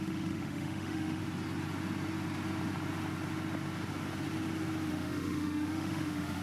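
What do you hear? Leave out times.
Diesel engine of heavy road-building machinery running steadily under work, its note shifting slightly in pitch a few times.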